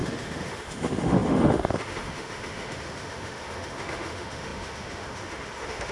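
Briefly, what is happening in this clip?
Riding noise from a moving bicycle.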